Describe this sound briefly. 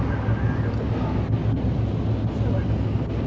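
Police car siren sweeping down in pitch, back up and holding.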